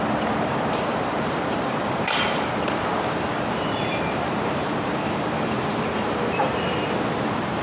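A thrown golf disc strikes the metal disc golf basket once with a sharp, briefly ringing clang about two seconds in, followed by a smaller knock. The putt does not stay in.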